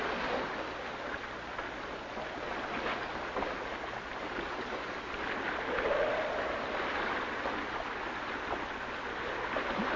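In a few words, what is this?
water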